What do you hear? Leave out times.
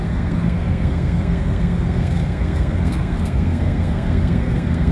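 Steady low hum of running machinery, several fixed low tones over a constant noise.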